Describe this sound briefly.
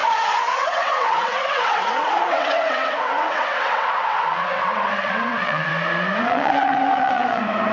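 Nissan Silvia S15 drift car's 1000 PS RB26 straight-six revving hard, its pitch rising and falling quickly as the driver works the throttle through a drift, with tyres skidding and squealing.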